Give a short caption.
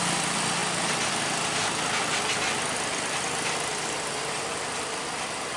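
Truck engines running in traffic over steady road noise.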